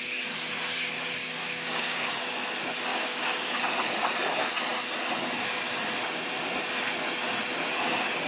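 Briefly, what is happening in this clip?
Harbor Freight Portland 1750 PSI electric pressure washer spraying a wide fan of water at close range onto a plastic propane-tank cover: a loud, steady hiss of spray with a constant hum of the motor and pump underneath.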